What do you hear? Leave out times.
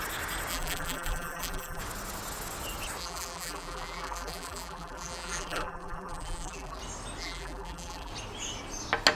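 Sandpaper rubbing by hand over a carved wooden spoon, a steady scratchy sound that swells and fades with the strokes.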